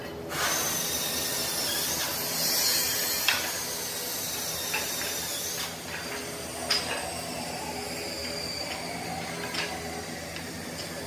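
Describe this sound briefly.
Woodworking sounds from building wooden stairs: irregular knocks and clatter of wood being handled and worked.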